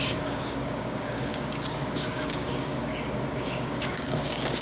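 Masking tape being peeled off freshly cap-painted wooden arrow shafts: faint crinkling and scattered small ticks, more of them near the end, over a low steady hum.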